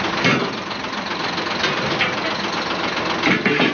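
Large diesel truck engine idling steadily, with a few short knocks about half a second in and again near the end.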